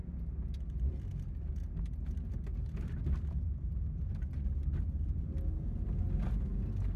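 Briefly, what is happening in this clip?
1992 Alfa Romeo 33 1.3's flat-four boxer engine heard from inside the cabin on the move, running on newly fitted Bosch spark plugs, with steady road noise.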